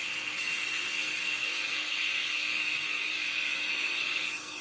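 Electric stand mixer running, its beater whipping a raw egg in the bowl: a steady motor whine with a low hum. About four and a half seconds in the whine drops away and the sound gets quieter.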